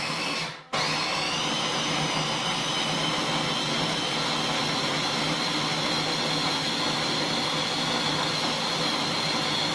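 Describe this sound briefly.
Small electric food processor running, chopping paprika, onion, garlic and stem ginger into a purée, a loud racket.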